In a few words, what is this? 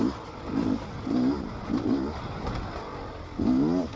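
dirt bike engine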